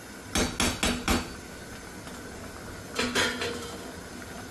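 Perforated steel skimmer spoon tapped four times in quick succession against a metal kadhai, then a softer clatter of metal on metal about three seconds in as the spoon is set down on the steel pan lid.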